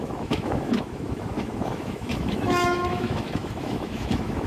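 Passenger train running, heard from on board: a steady rumble with scattered wheel clicks over the rail joints. A single short train horn blast, under a second long, sounds about two and a half seconds in.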